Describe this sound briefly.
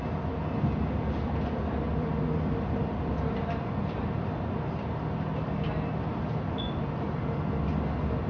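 Ship's engine-room machinery running with a steady low rumble and a faint hum that comes and goes, heard from the wheelhouse.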